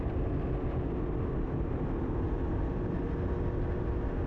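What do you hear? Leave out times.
Can-Am Ryker 900 three-wheeler's three-cylinder engine running at a steady cruising speed, its pitch nearly constant, under heavy wind and road rush.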